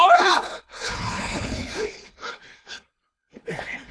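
A woman shouts "Run!", then gasping, heavy breathing of people running.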